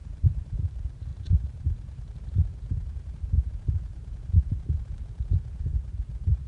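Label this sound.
heartbeat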